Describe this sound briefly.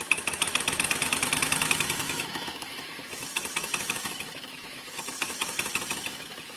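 Model Chiltern steam engine running fast with a rapid mechanical clatter.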